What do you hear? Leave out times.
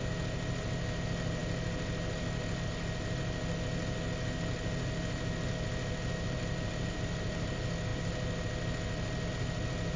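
Steady drone of a helicopter's engine and rotors with a constant high whine, with no change in pitch or level.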